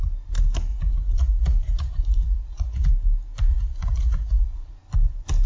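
Typing on a computer keyboard: an irregular run of quick key clicks, each with a soft low thud.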